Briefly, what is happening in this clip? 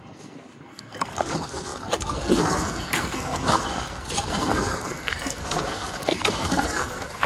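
Kayak paddle strokes in calm water: the blades splashing in and water dripping and trickling off them.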